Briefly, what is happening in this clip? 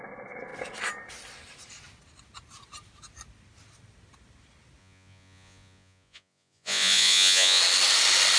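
A power tool's spinning brush wheel scrubbing rust off a hole punch's steel base plate.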